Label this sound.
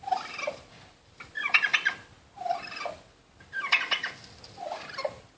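turkey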